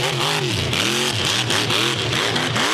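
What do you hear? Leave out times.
1520-horsepower mega truck engine at full throttle, revving up and down again and again as the truck charges across the track on paddle tyres.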